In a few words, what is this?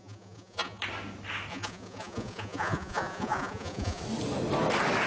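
snooker balls, applause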